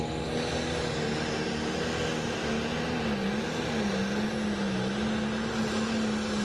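Turbocharged diesel engine of a Pro Stock pulling tractor running flat out under load as it drags the weight sled. The engine note is loud and steady, sags briefly about halfway through as the load bites, then recovers.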